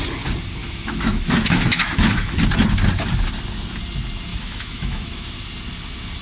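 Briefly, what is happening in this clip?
Rear bin lift of a Dennis Elite 6 refuse lorry with an Olympus body and Terberg OmniDE lift, emptying wheelie bins: its hydraulics running with a steady hum while the plastic bins bang and knock repeatedly as they are tipped and shaken out.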